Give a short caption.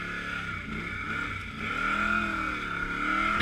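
Kawasaki Brute Force ATV's V-twin engine running under way, the revs dropping and climbing again several times as the throttle is eased off and reopened. A steady high-pitched whine runs underneath.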